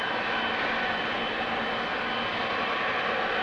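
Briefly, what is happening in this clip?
Widebody twinjet's engines running steadily as the airliner turns onto the runway: a steady jet rumble with several high whine tones held over it.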